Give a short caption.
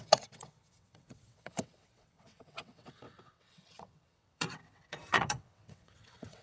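Screwdriver prying a car battery's positive terminal clamp up off its post: irregular metal clicks, scrapes and knocks.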